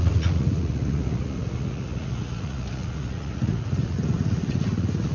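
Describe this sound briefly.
Road traffic.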